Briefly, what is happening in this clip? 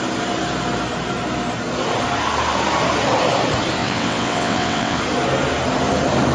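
Upright Dyson vacuum cleaner running steadily as it is pushed back and forth over carpet.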